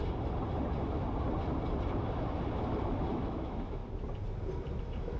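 Darjeeling Himalayan Railway narrow-gauge train running, heard at an open carriage window: a loud, steady rumble of wheels on the track with rushing air, starting abruptly.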